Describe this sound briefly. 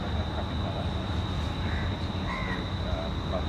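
Crows cawing: several short harsh caws at irregular intervals, over a steady low rumble.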